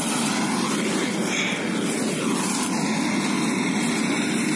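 Combine harvester running steadily as it harvests a rice crop, a constant even engine drone.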